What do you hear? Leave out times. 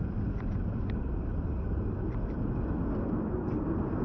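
Loud, steady rushing noise of aircraft engines.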